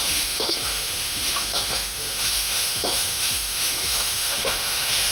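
Shredded cabbage, carrot and capsicum sizzling in hot oil in a non-stick wok over a high flame, stirred and tossed with a slotted metal spatula that clicks and scrapes against the pan every second or so.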